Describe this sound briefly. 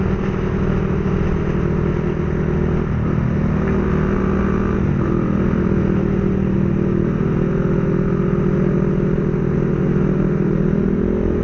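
Motorcycle engine running steadily as it is ridden.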